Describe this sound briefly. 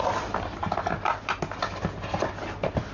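Cardboard box insert and paper leaflets from a tablet's retail box being handled: rustling, sliding and light tapping.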